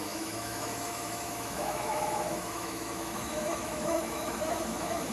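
Tree 425 Journeyman CNC knee mill running a pocketing routine: steady motor hum from the spindle and the servo-driven axes. A whine rises at the start, and other whining tones shift in pitch as the axes move.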